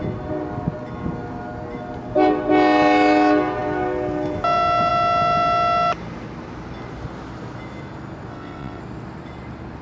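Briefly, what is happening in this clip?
The air horn of CSX road slug 2245 sounding three blasts for a grade crossing: long, short, long.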